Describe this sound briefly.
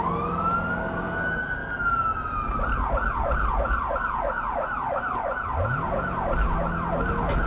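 Police car siren in wail mode.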